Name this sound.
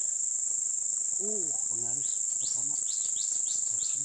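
insects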